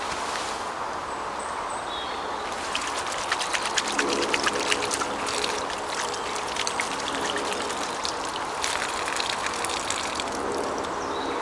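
Water running from an outdoor standpipe tap and splashing over cupped hands as they are rinsed under it. The splashing starts about two and a half seconds in and eases off near the end as the tap is turned off.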